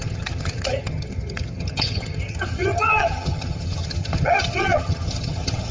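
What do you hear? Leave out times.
Dry grass and reeds burning, with scattered sharp crackles over a steady low rumble.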